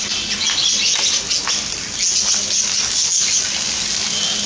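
Splashy footsteps on wet paving stones, about two a second at first, over a steady hiss and a low hum.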